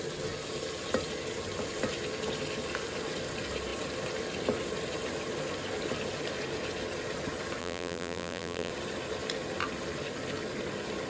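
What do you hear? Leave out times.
Steady sizzle of tomato frying in oil in a pressure cooker pot as handfuls of chopped vegetables are tipped in, with a few light knocks.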